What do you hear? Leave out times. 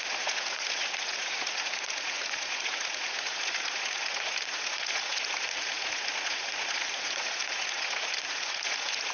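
Steady rain falling on a bed of wet fallen leaves: an even hiss made up of countless small drop ticks, unchanging throughout.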